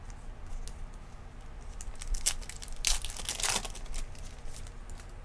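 Crinkling and rustling as a stack of trading cards is handled and sorted, with scattered small clicks and two louder bursts about two and a half and three to four seconds in.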